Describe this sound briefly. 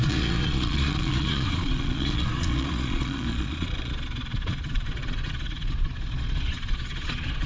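Quad (ATV) engine running under throttle while riding off road.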